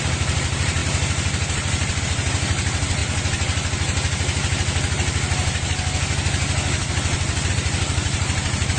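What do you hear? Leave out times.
Band sawmill running steadily as its blade rips lengthwise through a log: a continuous low drone with a fast, even pulsing.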